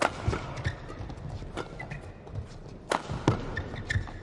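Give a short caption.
Badminton rackets striking the shuttlecock in a fast doubles rally.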